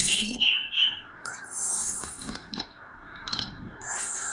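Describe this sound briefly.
Close-miked ASMR triggers.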